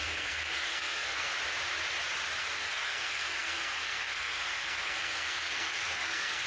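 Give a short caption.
Model electric train running along the track.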